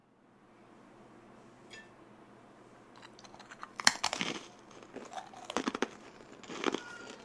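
Crisp sugar-coated fried dough twist crunching as it is bitten and chewed: three loud, sharp crunches, the first about four seconds in, after a little faint rustling.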